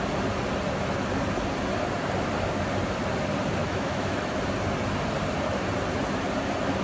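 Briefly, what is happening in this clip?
Industrial coconut shred dryer running: a steady, dense machine noise with a low hum underneath.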